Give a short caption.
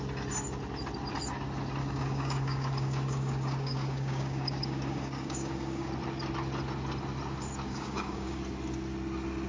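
Diesel engine of a small crawler bulldozer running steadily under work, with clanking of its steel tracks.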